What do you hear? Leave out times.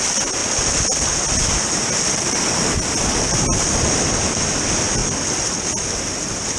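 Whitewater rapids rushing loudly around a kayak running them, heard close up from the boat.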